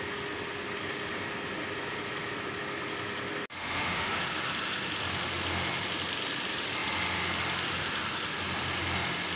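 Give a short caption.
Machine-shop noise from CNC machines running.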